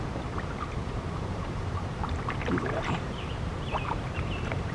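Small sounds of a person moving in a kayak on the water: scattered light knocks and rustles over a steady low rumble, with a few short high chirps.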